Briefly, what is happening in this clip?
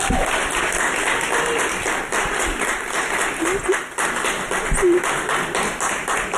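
Audience applauding, a dense patter of many hands clapping.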